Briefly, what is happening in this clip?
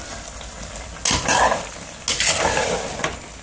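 A metal spoon scraping and clinking against an aluminium cooking pot as thick grated-carrot halwa is stirred and scraped out, in a dozen or so separate strokes.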